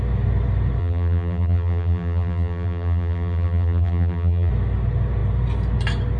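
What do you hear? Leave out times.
Steady low hum of the kitchen range hood over a gas takoyaki grill.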